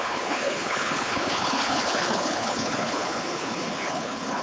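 Motorbike running past on the road, its noise swelling about a second in and then easing. Faint voices are heard underneath.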